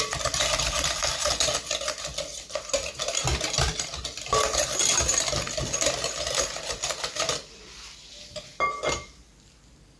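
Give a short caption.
Stainless wire whisk beating egg yolks and sugar in a glass mixing bowl: fast, continuous clinking and swishing strokes against the glass.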